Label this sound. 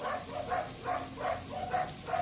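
dog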